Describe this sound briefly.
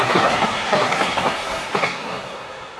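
Electric freight train of container wagons passing close by at speed.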